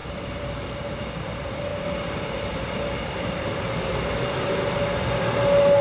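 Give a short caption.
Taiwan Railways passenger train running past at close range.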